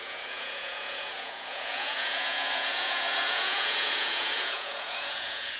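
Corded electric drill boring a pilot hole into pine, the motor running steadily under load with a whine. It gets louder about two seconds in, eases off near five seconds and stops near the end as the bit comes out.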